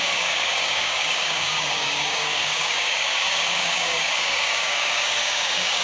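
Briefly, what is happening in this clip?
Angle grinder with a sanding disc running continuously, sanding a wooden knife handle. The motor's pitch wavers slightly under a dense, hissing grind.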